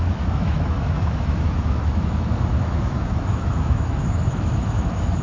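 Road traffic passing over a railroad grade crossing: cars and pickup trucks driving by one after another, a steady rumble of engines and tires. A faint high-pitched whine comes in about halfway through.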